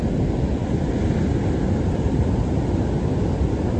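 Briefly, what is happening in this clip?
Heavy surf breaking and washing up a beach, with the hiss of the wash swelling several times, under steady wind rumble on the microphone.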